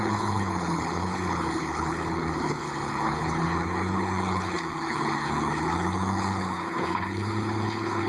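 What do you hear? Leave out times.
John Deere compact track loader's diesel engine running hard under load, its pitch dipping and recovering again and again as it lugs while clearing trees and brush.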